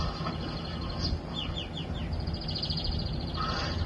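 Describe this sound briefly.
Bird-like chirps, trills and quick whistling tweets.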